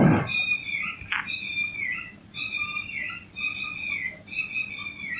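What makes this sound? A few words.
cat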